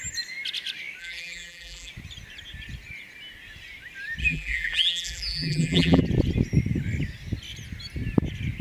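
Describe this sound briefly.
Dawn chorus of many songbirds chirping and trilling together.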